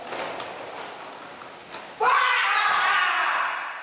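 A loud shout breaks out abruptly about two seconds in and holds for about a second and a half, after a softer noisy stretch.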